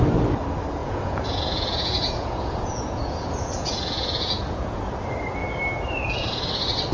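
Blue tits giving their scolding alarm call at a jay, a predator: three buzzy churring bursts about two and a half seconds apart, with a few thin whistled notes between them.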